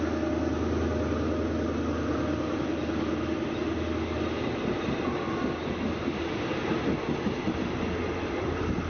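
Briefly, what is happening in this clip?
Diesel locomotive passing close alongside on the next track, its engine running loud.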